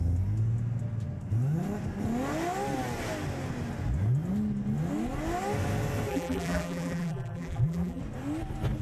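Single-turbo BMW 335i's N54 inline-six revved while stationary: idling at first, then two long revs up and back down, followed by a few shorter blips near the end. It revs cleanly without breaking up, which is unusual for this car.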